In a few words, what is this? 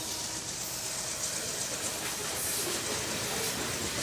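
freight train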